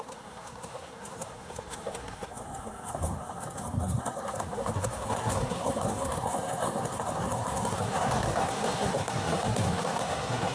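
Miniature steam locomotive hauling its passenger train past, growing louder as it approaches, with a rapid ticking clatter and a faint steady tone. The sound cuts off suddenly near the end.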